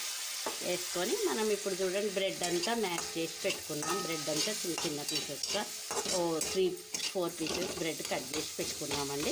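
A spatula stirring and scraping bread pieces around a steel kadai over a sizzle of frying, the scrapes rasping in rising and falling squeaky tones with a steady back-and-forth rhythm.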